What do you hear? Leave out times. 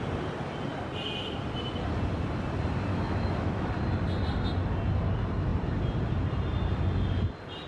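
WDP4D diesel locomotives, with 16-cylinder two-stroke EMD engines, running with a steady low rumble as they haul a passenger train.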